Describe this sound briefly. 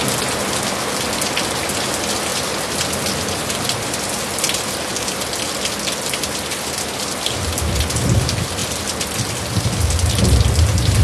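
Rain falling.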